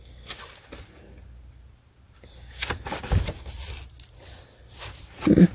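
Paper pages of a hardcover book rustling as it is handled, its pages turned and the book opened wide. There is a thump about five seconds in.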